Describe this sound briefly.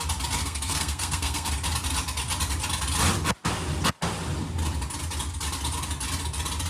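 Carbureted 365-cubic-inch LS V8, built from a 6.0 LQ4, running loud through open long-tube headers with no mufflers.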